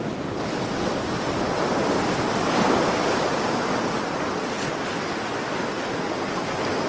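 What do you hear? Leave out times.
Ocean waves breaking.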